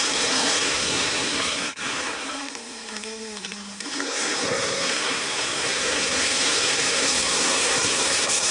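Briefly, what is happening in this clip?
Car driving in heavy rain, heard from inside the cabin: a steady hiss of rain and wet tyres with the engine note rising and falling as the car changes speed.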